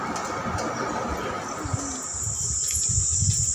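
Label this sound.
insects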